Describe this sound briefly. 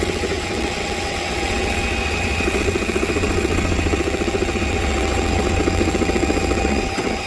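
Electric mixer running steadily, its wire whisk beating black sesame whipped cream with a fast, dense churning beat over a motor hum.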